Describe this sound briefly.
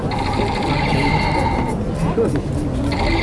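A small bristle brush scrubbing mud off a fresh cordyceps in light, scratchy strokes.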